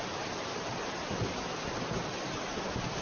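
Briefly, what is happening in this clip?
Steady heavy rain hiss in a thunderstorm. Low rumbles of thunder swell up several times.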